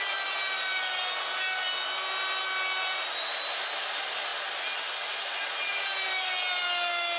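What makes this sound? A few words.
router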